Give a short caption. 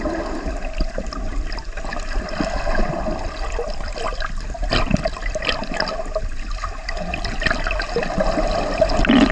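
Underwater sound heard by a camera just below the surface: muffled sloshing and gurgling water with scattered clicks and crackles over a steady hum.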